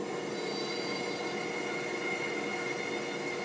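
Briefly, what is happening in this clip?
Home-built CNC router running its first cutting job in MDF.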